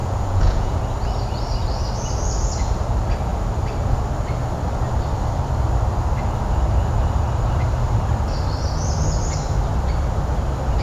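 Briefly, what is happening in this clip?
Small birds calling over a steady low outdoor rumble.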